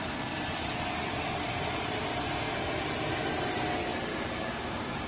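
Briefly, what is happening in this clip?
Seagrave Attacker fire truck's diesel engine idling steadily.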